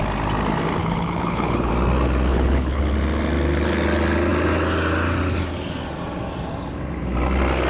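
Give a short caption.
Road traffic passing close by: cars and a semi-truck driving past.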